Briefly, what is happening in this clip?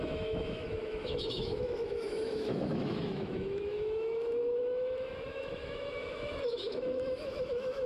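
Go-kart engine running hard, its pitch climbing and falling several times as the kart speeds up on the straights and slows for corners.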